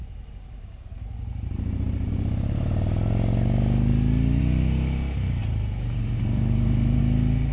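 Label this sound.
motorcycle engine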